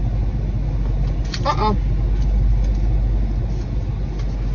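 Steady low hum of a car idling, heard inside the cabin. There is a brief voiced murmur about one and a half seconds in, and a few short crunching, crinkling sounds near the end as a fried pie in a paper sleeve is bitten.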